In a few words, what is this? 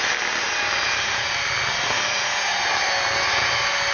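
hand mixer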